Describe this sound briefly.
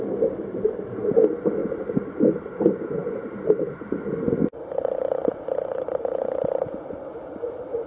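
Muffled underwater sound from a submerged waterproof camera: water sloshing and churning around it with many irregular knocks and clicks.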